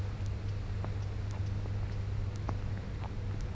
Chooz, centrale nucleaire - nuclear plant
Chooz, centrale nucléaire - nuclear plant
Chooz, France, 30 July 2011